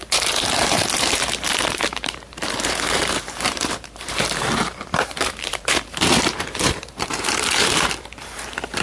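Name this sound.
plastic wrapper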